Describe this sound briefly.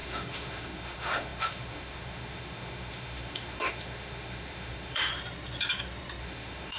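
Metal spoon clinking and scraping against an aluminium cooking pot and a plate while fish in coconut sauce is scooped out. There are a dozen or so short, irregular clinks, some with a brief ring.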